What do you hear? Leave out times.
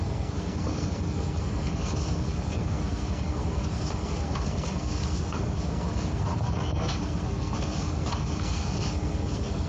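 Paper being folded and creased by hand: soft rustling and rubbing as fingers work along the folds, with a few small taps. A steady low hum runs underneath.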